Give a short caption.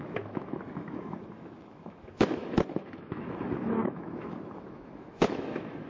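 Dominator 'Bigger Than Yours' 500-gram fireworks cake firing.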